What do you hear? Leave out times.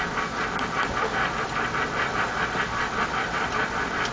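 Domestic cat purring steadily close to the microphone, with a few sharp clicks over it.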